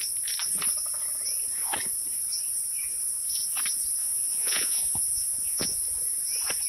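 Steady high-pitched chorus of insects such as crickets, with soft, irregular footsteps on soil.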